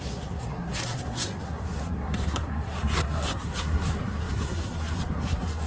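Wild garlic (ramsons) leaves rustling and crackling as they are cut and pulled by hand, with irregular crisp snips and clicks.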